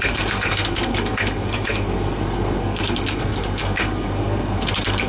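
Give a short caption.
Filco mechanical keyboard with Cherry MX Blue switches being typed on fast, each keystroke a sharp click.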